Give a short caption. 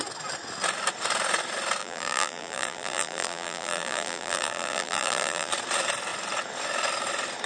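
Turning tool cutting into a burl wood and epoxy blank spinning on a belt-driven lathe: a continuous rasping, scraping noise that surges and eases as the tool bites.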